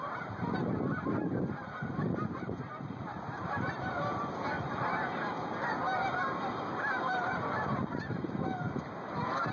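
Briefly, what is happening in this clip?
A large flock of geese honking as it flies overhead.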